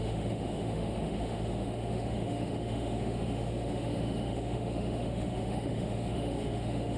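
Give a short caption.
Cessna 152's four-cylinder Lycoming piston engine and propeller droning steadily in cruise flight, heard loud from inside the cockpit.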